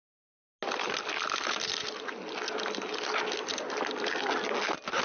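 Complete silence for under a second, then footsteps crunching on gritty rock and gravel with dense crackling and rustling close to the microphone.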